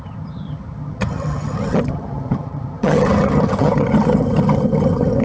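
Power drill with a hole saw cutting a round hole through the plastic wall of a catch basin, running steadily under load from about three seconds in. A short sharp knock comes about two seconds in.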